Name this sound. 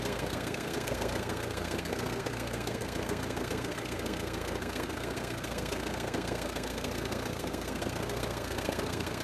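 aircraft engine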